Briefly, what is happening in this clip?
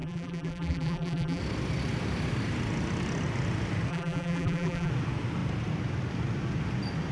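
Road traffic at a level crossing.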